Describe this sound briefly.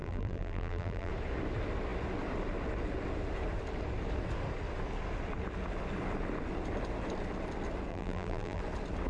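Mountain bike riding at speed: steady wind rumble on the helmet or handlebar camera's microphone mixed with tyres rolling over the road surface.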